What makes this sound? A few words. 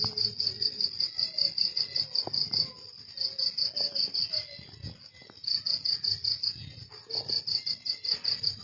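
cricket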